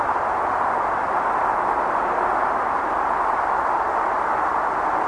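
A steady, even hiss-like noise, unchanging throughout, with no separate sounds standing out.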